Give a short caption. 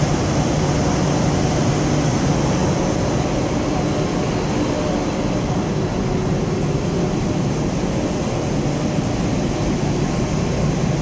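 A line of textile raising (napping) machines running, their wire-clothed drums brushing cotton/polyester fleece. The result is a loud, steady mechanical drone with a low hum.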